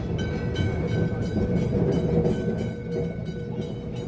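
Heritage electric tram running along its track, heard from inside the car: a steady rumble with a constant whine and a regular clicking of about three a second.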